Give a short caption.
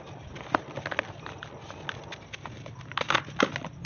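A dry sand-cement chunk crumbled between bare hands over a plastic tub: irregular crunching and crackling as it breaks apart, over a steady low hum.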